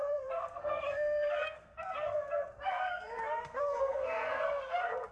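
Pack of beagles baying, several voices overlapping with hardly a break: hounds in full cry running a swamp rabbit.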